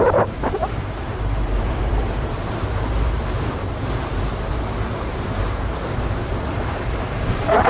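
Wind buffeting the microphone and water rushing past the hull of a moving ferry, over a steady low rumble.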